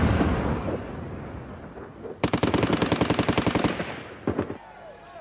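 Machine-gun fire: a long echo dies away from a burst just ended, then a second rapid burst of about a second and a half comes about two and a half seconds in and rings off into the street.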